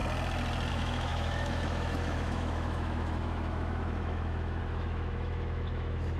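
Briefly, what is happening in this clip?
Komatsu PC30 mini excavator's diesel engine running with a steady, low drone.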